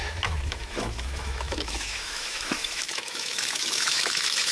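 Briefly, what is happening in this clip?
Water pouring and splashing out of a shot plastic 2-litre soda bottle as it is tipped and opened.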